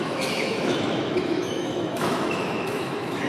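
Badminton play in a large hall: several sharp racket hits on the shuttlecock and short high squeaks of court shoes on the wooden floor, over the echoing din of games on other courts.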